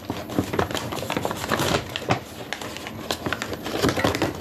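Brown paper shopping bag rustling and crinkling in quick, irregular crackles as it is handled and items are pulled out from its bottom.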